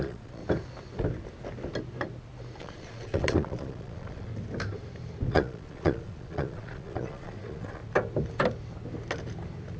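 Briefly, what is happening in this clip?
Water sloshing and lapping against a kayak hull.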